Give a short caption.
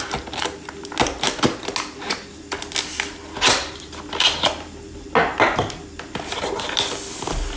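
Cardboard box being cut open with a utility knife and unpacked by hand: scraping and tearing of the cardboard, irregular clicks and knocks, and crinkling of the plastic bag around the tool.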